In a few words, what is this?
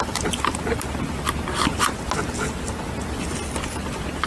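clicks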